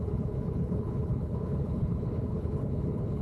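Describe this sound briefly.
Vehicle engine and road noise running steadily.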